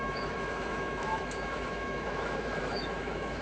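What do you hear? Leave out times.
Railroad tank cars rolling slowly through a grade crossing.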